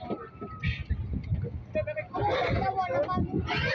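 Pigs squealing loudly, two long harsh squeals, the second near the end, as they are handled and loaded onto a truck.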